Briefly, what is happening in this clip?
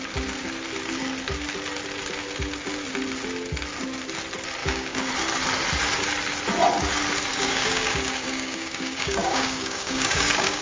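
Chopped okra frying in hot mustard oil in a metal kadhai, a steady sizzle, with a spatula stirring the pieces and scraping across the pan now and then.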